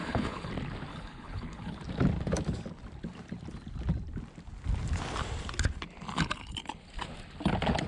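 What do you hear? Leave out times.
Water lapping and sloshing against a kayak's hull, with wind noise on the microphone, broken by several sharp knocks and clicks.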